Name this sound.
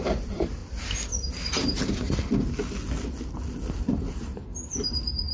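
socket ratchet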